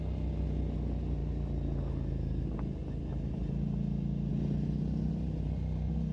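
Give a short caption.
Motorcycles riding at road speed: twin-cylinder engine note that rises and falls with the throttle several times, over steady wind and road noise.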